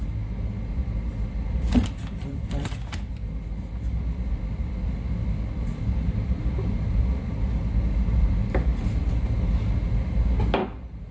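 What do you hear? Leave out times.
Kitchen handling noises during food prep: a few sharp clicks and knocks.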